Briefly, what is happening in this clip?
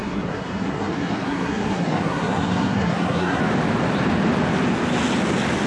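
Loud, steady rushing of wind on the microphone and moving river water, with a low hum underneath. The level drops and returns a few times.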